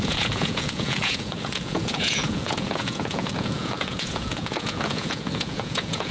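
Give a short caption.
Wood campfire crackling and snapping, with knife strokes chopping vegetables on a wooden cutting board.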